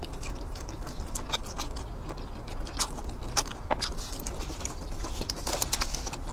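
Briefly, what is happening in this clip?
Close-miked chewing and biting of meat, with irregular wet mouth clicks and smacks.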